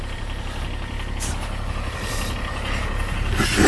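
Kubota BX compact tractor's diesel engine idling steadily at a distance, a low rumble, with a few footsteps crunching in deep snow that grow louder near the end.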